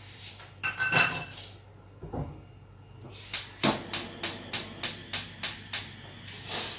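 Metal cookware clatters briefly with a ringing tone about a second in; then a stove burner's igniter clicks about nine times in an even run, roughly three a second, as the burner is lit.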